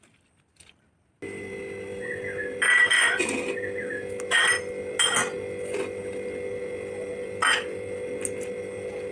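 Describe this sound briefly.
Steel kitchen vessels and utensils clinking and knocking now and then as soaked chana dal is handled, over a steady low background hum.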